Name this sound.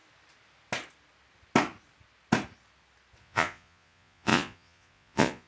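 laundry paddle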